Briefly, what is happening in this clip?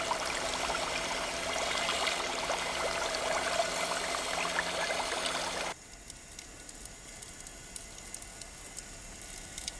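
Underwater ambience with a scatter of sharp clicks.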